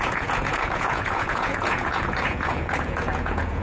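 A small crowd applauding, the clapping thinning out and stopping a little before the end.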